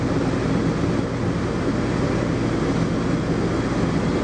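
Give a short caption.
Electric pet grooming clippers running with a steady low motor hum.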